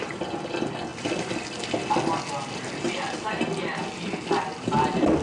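Hot potato water being poured from a stainless steel pot into a metal kitchen sink, splashing. A loud thump near the end as a potato drops out into the sink.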